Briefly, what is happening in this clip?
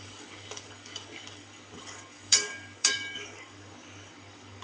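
Metal spoon stirring and scraping thick tomato masala in a metal kadhai.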